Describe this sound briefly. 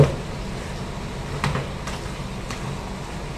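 Spoon knocking and scraping against a plastic tub while chicken pieces are mixed through their marinade: a few sharp clicks.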